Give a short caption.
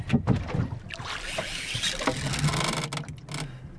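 Water slapping and splashing against the hull of a small boat, with scattered sharp knocks, over a low steady rumble.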